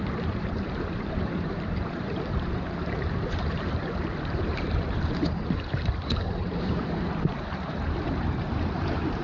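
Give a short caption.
Shallow creek water running and rippling over stones close to the microphone.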